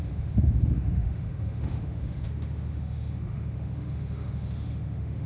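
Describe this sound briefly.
Flock of domestic pigeons feeding on the ground.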